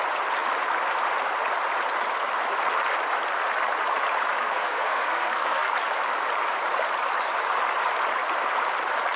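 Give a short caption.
Shallow stream running over rocks in small riffles: a steady rush of water, even throughout, with no deep rumble.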